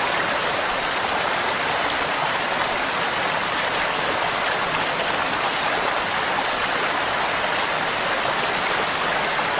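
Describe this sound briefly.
Creek water cascading over rock ledges below a small waterfall: a steady, unbroken rush of white water.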